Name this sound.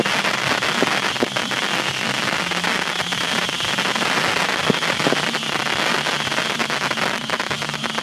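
firework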